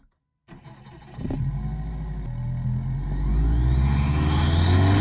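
Intake sound of a 2015 Subaru WRX STI's turbocharged 2.5-litre flat-four, picked up by a microphone inside the intake. It comes in about a second in, and the revs climb steadily, the note growing louder toward the end, with a faint rising turbo whistle partway through.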